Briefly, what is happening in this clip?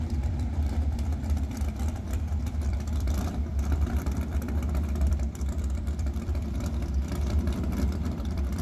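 Drag race car engine running loud with a heavy low rumble, revved up in rising sweeps a couple of times, with short drops in between.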